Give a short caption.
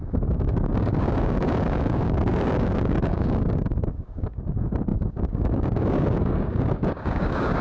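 Airflow buffeting the microphone of a camera on a tandem paraglider in flight: a loud, steady rush of wind with a few brief dips.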